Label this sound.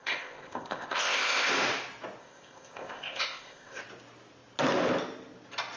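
cordless drill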